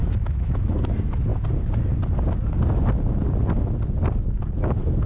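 Wind buffeting the microphone with a steady low rumble, over the quick, irregular footfalls of runners just set off from a mass start.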